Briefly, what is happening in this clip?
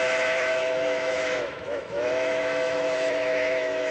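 Baldwin 2-8-2 steam locomotive running with a dense, fast-rhythmed working noise.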